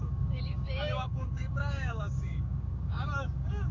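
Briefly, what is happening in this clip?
Motorhome driving on the highway.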